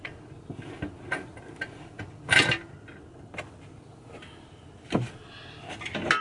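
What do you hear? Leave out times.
Scattered knocks, clicks and light metallic clatter from a steel fridge slide and its mounting hardware being handled and positioned on wooden floor boards.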